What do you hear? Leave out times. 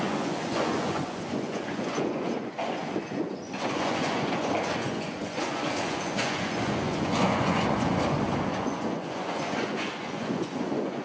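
Liebherr 954 demolition excavator's hydraulic shear crushing the concrete roof slab and tearing its steel framework: continuous crunching, cracking and clatter of breaking concrete and falling debris.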